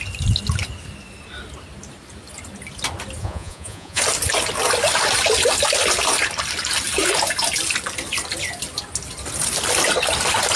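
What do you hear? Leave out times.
Clothes being washed by hand in a plastic basin: wet cloth sloshed, wrung and lifted from the water, with water splashing and dripping back into the tub.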